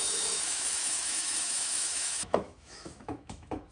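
A loud, steady rushing hiss that cuts off abruptly about two and a half seconds in, followed by a sharp knock and several lighter clicks.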